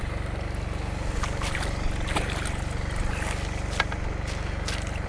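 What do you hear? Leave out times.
A hooked fish splashing and slapping at the surface as it is played in close to the bank, in a series of short irregular splashes. Beneath it runs the steady hum of the lake's aerator pump, pushing water back into the lake.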